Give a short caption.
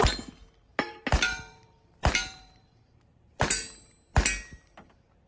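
About seven sharp handgun shots fired in quick succession from a pickup's window, some with a short metallic ring after them from steel targets being hit. Under the first shots the truck's engine and tyres on dirt fade out as it rolls to a stop.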